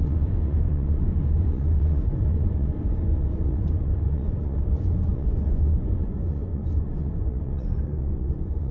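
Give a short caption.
Steady low rumble of a car's tyres and engine heard from inside the cabin while driving.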